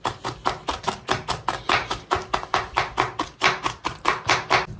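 Cabbage being chopped fast on a cutting board: a steady run of about five sharp knife strokes a second, stopping just before the end.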